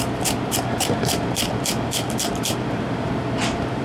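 A small green chili being shaved on a small white handheld slicer: about ten quick, even scraping strokes, roughly four a second, stopping a little before three seconds in.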